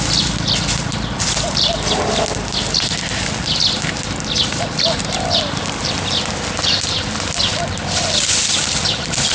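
Open fire of dry grass and twigs crackling, with sharp pops scattered irregularly and a short hiss about eight seconds in.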